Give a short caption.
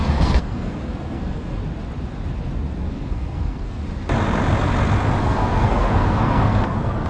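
Outdoor street noise with traffic: a steady rush, heaviest at the low end, that changes level abruptly a few times as the footage cuts between takes.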